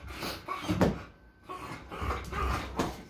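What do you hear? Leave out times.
Young dog whining in short pitched cries while straining against a wire pet gate.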